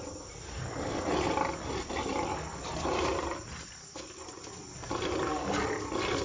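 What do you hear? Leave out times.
Big cats roaring.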